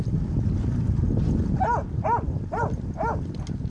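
Dog barking four times in a quick even series, about two barks a second, starting about two seconds in, over a steady low rumble.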